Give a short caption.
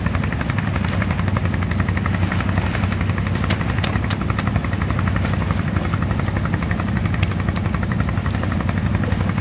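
An engine runs steadily with a low, even drone, under scattered light clicks and taps from camping gear being handled.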